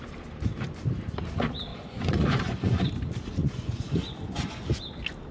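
A bird outside giving short, high chirps every second or so, over the small clicks and knocks of eating from a takeout container with a fork, with a louder rustle about halfway through.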